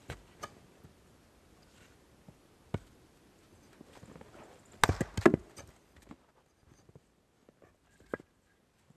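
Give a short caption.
An axe splitting firewood rounds on a chopping block.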